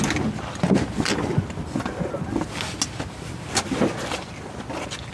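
Rustling of winter clothing and fishing gear being put on and strapped up, with scattered clicks and knocks, the loudest about half a second in.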